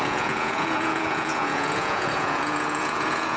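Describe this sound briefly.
Small gas engine of a Wraptor tree-climbing machine running steadily as it carries the climber up the trunk, its pitch wavering slightly.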